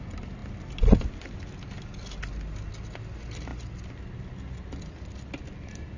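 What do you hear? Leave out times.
A motor vehicle passing.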